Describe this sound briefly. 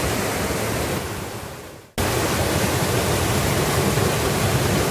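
Mountain stream rushing through rapids over granite boulders: a steady, loud wash of water.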